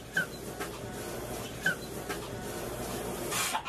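Stifled laughter: a few short, high squeaks, then a breathy burst of laughter near the end.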